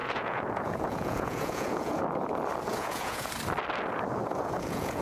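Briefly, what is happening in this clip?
Wind rushing over the microphone of a fast-moving skier, with the skis hissing and scraping on packed snow, the hiss swelling and fading with the turns.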